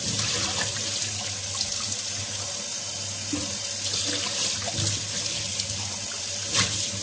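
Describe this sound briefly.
Tap water running into a stainless steel sink and splashing over a cut-crystal bowl and a porcelain cup being rinsed by hand. A few short knocks of the dishes come through the water sound.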